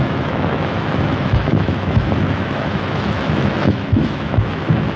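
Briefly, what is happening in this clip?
Steady hiss of an old optical film soundtrack, broken by scattered irregular knocks and thuds.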